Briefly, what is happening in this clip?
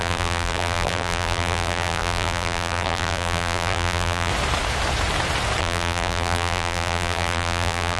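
Steady rain, an even hiss of drops on a surface.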